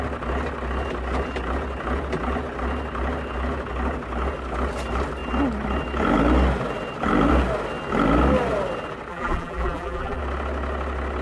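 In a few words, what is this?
tractor engine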